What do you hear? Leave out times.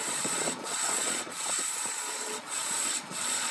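Turning tool cutting into a glued-up wood blank spinning on a wood lathe: a continuous scraping hiss of shavings tearing off, rising and falling in many short pulses.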